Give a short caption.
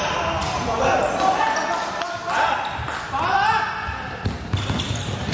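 Basketball game in a large gym: the ball bouncing on the wooden court again and again, with players calling out to each other, all ringing in the hall.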